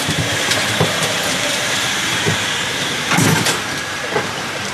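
Golf cart riding along: steady running and road noise with small rattles, and one sharp knock about three and a half seconds in.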